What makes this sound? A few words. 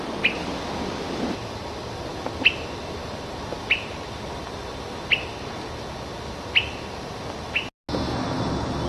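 thrush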